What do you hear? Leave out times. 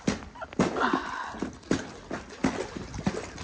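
A boot stamping on the ice in a frozen water trough to break it up: a run of about seven sharp cracking knocks, with broken ice and water stirring between them.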